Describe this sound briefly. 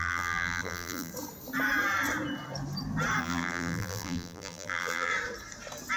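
A crow cawing repeatedly.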